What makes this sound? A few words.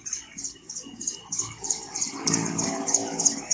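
helicopter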